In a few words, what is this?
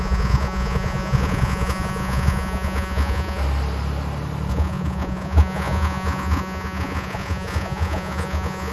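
vehicle engine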